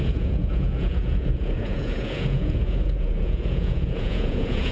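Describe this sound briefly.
Sportfishing boat's engines running under way, with wind buffeting the microphone and the wake churning and splashing at the stern.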